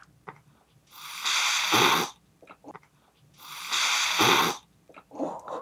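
Adult orange-and-white cat hissing twice, each hiss about a second long and about two and a half seconds apart: a threat warning that drives the approaching kitten back.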